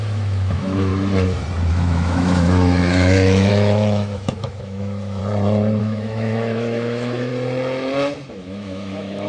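Rally car engine accelerating hard on a timed stage, its pitch climbing through two long pulls with a sharp crack at the shift between them. The engine note drops back about eight seconds in as the driver lifts off.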